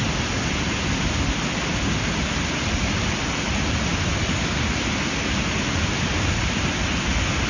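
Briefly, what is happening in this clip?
Water pouring through the gates of a concrete dam and crashing into the river below: a loud, steady rush of falling water.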